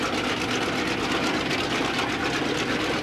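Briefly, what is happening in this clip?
Ilyushin Il-14T's left engine, a Shvetsov ASh-82T fourteen-cylinder radial piston engine, running steadily during a ground run.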